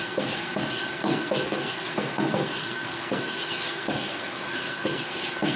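Felt-tip marker writing words on a paper chart: a series of faint, short, irregular strokes and taps as the letters are drawn.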